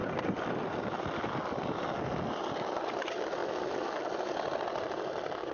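Skateboard wheels rolling over paving stones with a steady rough rumble, broken by a couple of sharp clicks from the board, then fading out at the end.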